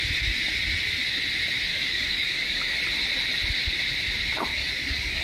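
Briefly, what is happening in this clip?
Steady chirring of insects, an unbroken high hum at two pitches, with faint low thumps now and then.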